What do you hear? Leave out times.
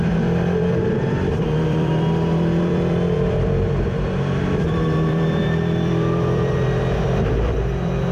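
KTM X-Bow GT4 race car's turbocharged four-cylinder engine at racing speed, heard from inside the cockpit: the engine note climbs under hard acceleration and drops back at each gear change, over and over, with road and wind noise underneath.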